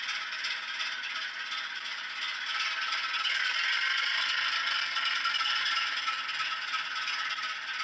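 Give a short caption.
Hornby HM7000 Class 08 diesel shunter sound played through a model locomotive's small speaker.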